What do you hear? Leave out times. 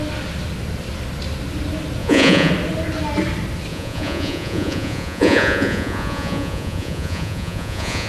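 Soft, high-pitched voices, most likely children answering a question.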